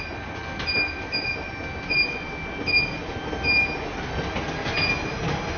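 Treadmill console beeping as its speed buttons are pressed to make the belt go faster: about seven short, high, single-pitched beeps at uneven intervals, over the steady running of the treadmill belt and motor.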